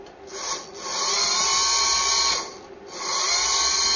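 Small brushed electric pump motor from a Mitsubishi HBB brake unit, run off a 12-volt supply on the bench: it whirs up to speed and runs steadily for about two seconds, stops, then starts again about three seconds in and keeps running. The freshly repaired motor is working.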